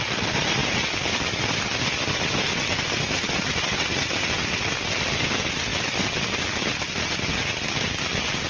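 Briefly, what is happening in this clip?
Firecrackers bursting in a rapid, unbroken stream of bangs, like a long string of crackers going off.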